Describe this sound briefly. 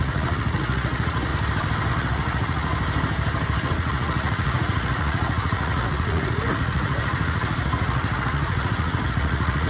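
Engine running steadily at an unchanging speed.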